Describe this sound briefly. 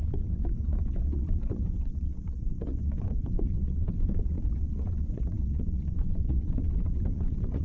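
ASMR spray-trigger sounds on a close microphone.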